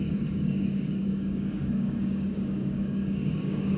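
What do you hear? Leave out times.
Steady low rumble of an approaching Jubilee line 1996 Tube Stock train still in the tunnel.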